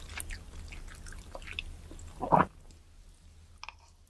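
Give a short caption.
Close-miked eating: wet chewing and crisp crunching of food in quick succession.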